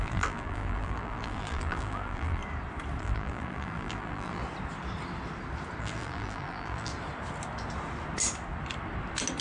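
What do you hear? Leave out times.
Socket ratchet clicking as motorcycle clutch spring bolts are wound in a little at a time, among scattered knocks and clinks of metal parts.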